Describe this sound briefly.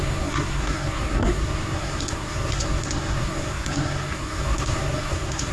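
Scattered clicks at a computer over a low steady hum.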